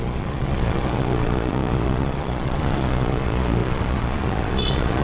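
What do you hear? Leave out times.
Motor scooter riding on a road, its engine running under a steady rumble of wind and road noise on the camera.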